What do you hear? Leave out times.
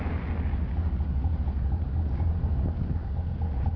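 LiAZ-677M city bus with its ZIL V8 petrol engine running at close range, a deep low rumble.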